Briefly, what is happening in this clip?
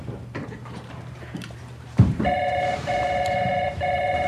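An office desk telephone ringing.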